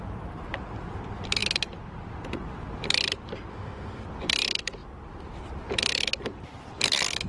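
Socket ratchet clicking in five short bursts, about one every one and a half seconds, as it turns a 15/16 socket to unscrew a plastic oil filter housing cap.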